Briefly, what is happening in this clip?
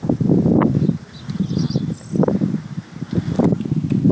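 Breeze buffeting the microphone outdoors.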